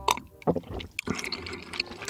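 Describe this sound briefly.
Close-miked chewing of a cheese-sauce-dipped piece of meat: wet, sticky mouth sounds with many small irregular clicks and smacks.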